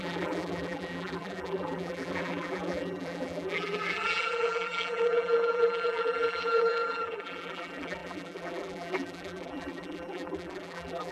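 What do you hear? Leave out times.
Steam locomotive whistles from an approaching doubleheaded steam train: one long blast.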